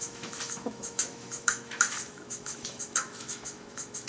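An irregular run of light, sharp clicks and taps, several a second, over a faint steady hum.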